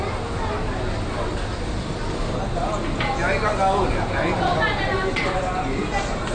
瑞芳美食街, 龍興里, New Taipei City - In the food court
In the food court, Many vendors and snack bar
Sony PCM D50+ Soundman OKM II
Ruifang District, New Taipei City, Taiwan, 5 June 2012